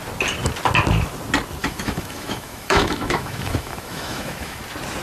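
Van passenger seat being set down onto a metal swivel base and slider rails: a run of knocks and clanks as it is shifted into place, the loudest a single sharp clank about three seconds in.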